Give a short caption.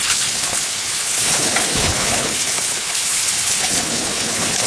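Wood fire crackling in a stone-and-clay stove: a steady hiss with frequent small pops and snaps.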